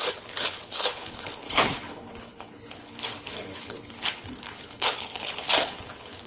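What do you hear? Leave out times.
Foil trading-card pack wrappers crinkling as they are torn open and handled, in irregular crackles with short pauses.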